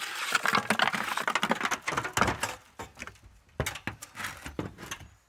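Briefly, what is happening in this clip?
Hammer and chisel breaking old concrete flashing off the edge of corrugated roof panels.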